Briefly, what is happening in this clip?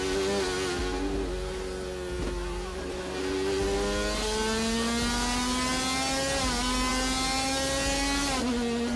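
KTM RC16 MotoGP 'screamer' V4 engine revving hard, its pitch climbing in stretches with brief dips between.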